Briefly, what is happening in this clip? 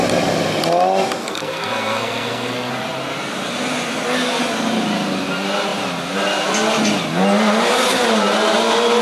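Small hatchback slalom car's engine revving hard through a cone chicane, its pitch climbing and dropping sharply with each lift off the throttle and gear change, with tyres squealing at times.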